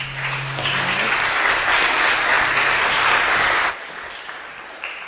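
Congregation applauding, with a low held note still sounding under it at first; the clapping drops off sharply about three and a half seconds in and fades away.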